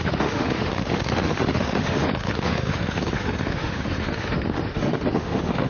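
Steady in-cabin rush of wind, road and engine noise from a 2006 BMW E46 M3 driven at speed on a racetrack, with the 3.2-litre straight-six buried in the wind noise.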